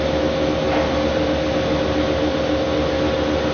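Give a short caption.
Okuma Cadet L-1420 CNC turning center running through a cycle, its 3-jaw power chuck spinning: a steady machine hum with several held tones.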